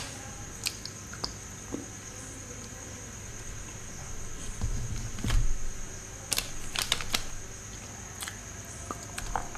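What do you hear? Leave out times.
Plastic wrapper of a Cadbury Dairy Milk chocolate bar crinkling and tearing as it is opened by hand.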